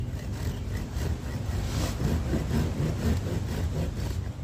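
Red-handled blade scraping and shaving along a wooden stick in quick, short strokes, about three or four a second.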